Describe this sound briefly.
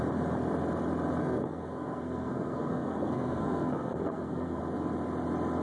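Small engine of a three-wheeled open scooter-car running on the road, with wind buffeting the microphone.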